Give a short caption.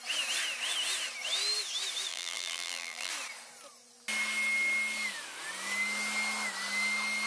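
Handheld electric blower blowing dust out of an open amplifier chassis.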